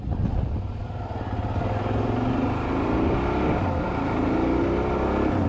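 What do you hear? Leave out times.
Suzuki DR-Z400S single-cylinder four-stroke engine under way, its revs rising and falling as it accelerates up through two gears, eases off for a turn and shifts back down.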